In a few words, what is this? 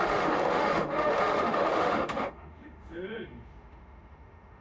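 starter motor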